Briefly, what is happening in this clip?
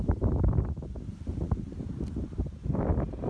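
Wind buffeting the microphone.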